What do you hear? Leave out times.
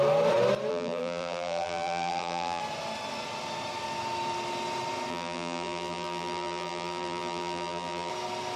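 Metal lathe spinning up, its gear whine rising in pitch and settling to a steady note while a carbide tool cuts grooves in a stainless steel part.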